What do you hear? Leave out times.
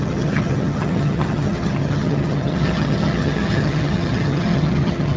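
Steady low background rumble.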